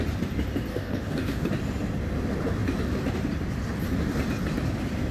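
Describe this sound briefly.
Norfolk Southern intermodal freight train's double-stack container well cars rolling past at steady speed: a continuous loud rumble of steel wheels on rail, with clicking over the rail joints.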